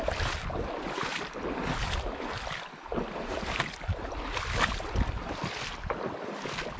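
Wind buffeting the microphone in irregular gusts, over the rush of a shallow river running across rocks.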